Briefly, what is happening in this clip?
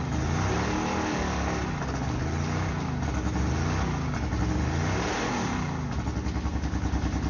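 5.3-litre LS V8 swapped into a jet boat, running loud and uneven, its pitch wavering up and down as it is blipped on a rough early tune.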